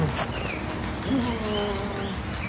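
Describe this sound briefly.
Songbirds chirping with short, high calls over a low, steady background hum.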